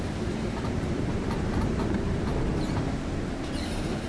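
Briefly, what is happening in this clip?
Steady low rumble of a bus's engine and tyres on a wet road, heard from inside the driver's cab, with scattered light clicks throughout.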